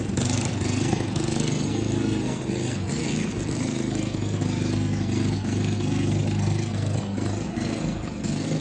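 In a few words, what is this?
lawn mower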